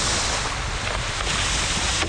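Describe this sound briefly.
Wind buffeting the microphone over the rush of water spray from a wakeboard carving behind a cable tow.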